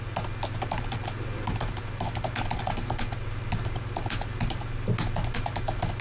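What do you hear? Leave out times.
Typing on an Apple Magic Keyboard for iPad Pro: a quick, irregular run of soft clicks from its scissor-switch keys, a quiet keyboard.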